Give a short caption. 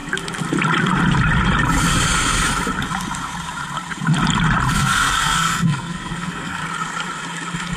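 Scuba breathing heard from underwater.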